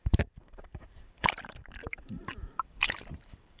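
Water splashing and sloshing close to a handheld action camera, broken by irregular knocks and rustles of the camera being handled.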